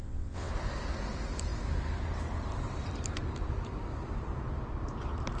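Outdoor background noise: a steady low rumble with a hiss that swells in about half a second in, typical of road traffic close to the creek and wind on the microphone, with a few faint clicks.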